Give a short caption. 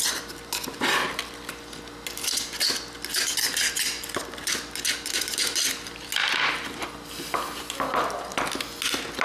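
Kitchen knife scraping and clicking against a geoduck's shell as the shell is cut and pried away from the body on a cutting board, in irregular clicks and short scrapes.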